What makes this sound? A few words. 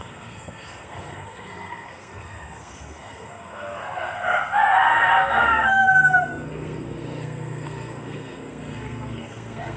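animal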